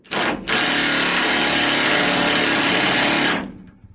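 A handheld cordless power tool gives a short blip, then runs at full speed in one steady burst of about three seconds before winding down.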